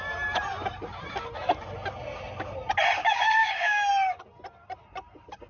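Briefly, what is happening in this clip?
Gamefowl roosters crowing.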